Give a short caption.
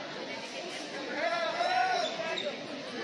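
Shouting voices and crowd babble echoing in a large gymnasium.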